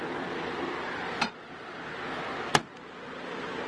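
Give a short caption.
Hamilton Beach microwave oven.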